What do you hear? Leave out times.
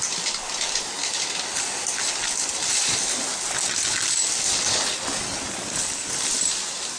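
Shark Navigator vacuum sucking air through its crevice tool and wand: a steady airy hiss with scattered short clicks and rattles as bits are pulled up the hose.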